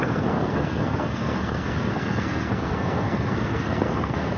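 Steady wind buffeting the microphone of a camera on a moving motorcycle, with the bike's running and road noise underneath.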